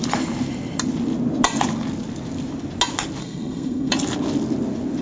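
Metal spoon stirring a wet mixture of ground cod, onion, grated carrot and parsley in a stainless steel bowl, with irregular sharp clinks of the spoon against the bowl, two of them louder, about one and a half and three seconds in. A steady low hum runs underneath.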